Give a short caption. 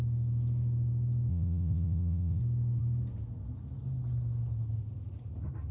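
Car engine running at low speed, heard from inside the cabin as a loud, low hum.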